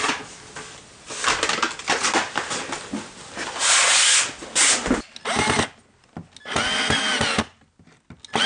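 Paper and plastic rustling with handling clicks, then a cordless drill driving screws into a window-shade mounting bracket in short runs. The motor whine rises and falls with each run, and the longest run lasts about a second near the end.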